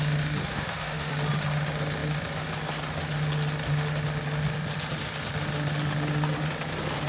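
Small petrol engine of a concrete vibrator running steadily at working speed, a constant low hum with a noisy rattle over it.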